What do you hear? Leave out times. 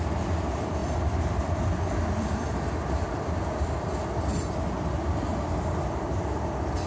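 Tank cars of a long freight train rolling past on the main line: a steady noise of steel wheels running on the rails.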